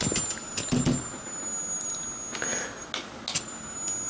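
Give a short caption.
High-voltage circuit of a homemade static grass applicator built from an electric fly swatter, whining with a thin high steady tone while its metal mesh sieve is shaken over glue.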